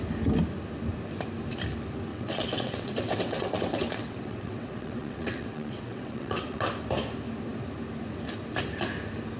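Plastic bag of orange drink being handled and shaken, a rapid run of crinkling clicks for about a second and a half, followed by a few scattered sharp clicks and knocks.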